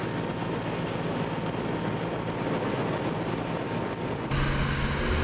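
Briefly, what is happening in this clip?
Steady engine drone with wind noise.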